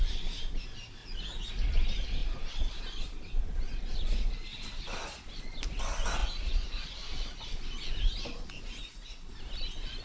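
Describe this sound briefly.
Birds chirping and calling over a steady low outdoor rumble.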